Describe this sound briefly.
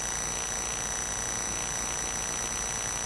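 Audio dropout on an old videotape.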